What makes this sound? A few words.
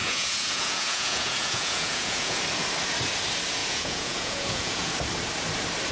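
steam locomotive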